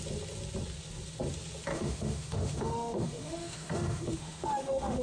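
Diced courgette sizzling as it fries in oil in a non-stick pan, with a wooden spoon stirring it in repeated scraping strokes against the pan. A few short pitched sounds come through in the background partway through and near the end.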